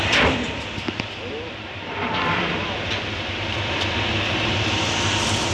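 Steady low hum of engines and machinery with voices in the background, broken by two short, sharp noises about half a second in and near the end.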